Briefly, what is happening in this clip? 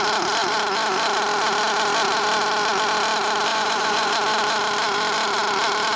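Small two-stroke nitro R/C engine running steadily at full throttle on a very rich break-in mixture, a high-pitched buzz that holds the same pitch.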